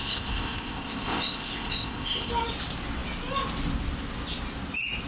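Young lovebird making short, soft, high chirps every so often, then one loud harsh squawk near the end.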